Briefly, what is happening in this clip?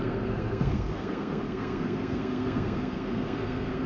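Steady drone of farm machinery as hay is dumped from a loader bucket into a Supreme vertical feed mixer wagon with its auger turning, mixing the first load on new knives.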